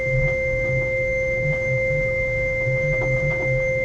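Two faint, steady pure tones held without change, one middling and one higher and whistle-like, as in a sustained drone of an experimental sound piece. A faint, irregular low pulsing sits beneath them.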